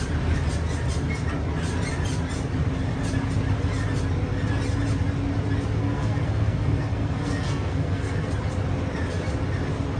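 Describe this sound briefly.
Cabin noise of a GAGC GZ6111SN city bus under way: steady engine and road rumble with small rattles and clicks from the interior.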